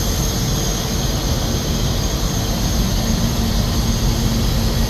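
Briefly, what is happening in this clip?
Steady mechanical rush and hum of running distillery equipment.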